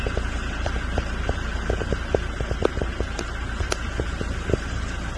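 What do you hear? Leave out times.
Cyclone wind buffeting the phone's microphone in a steady low rumble, with rain hiss and scattered light taps.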